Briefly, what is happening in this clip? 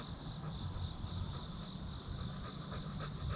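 Crickets and other insects chirping in a steady, high-pitched chorus of fast trills.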